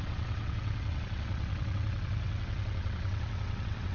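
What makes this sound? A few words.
tractor engine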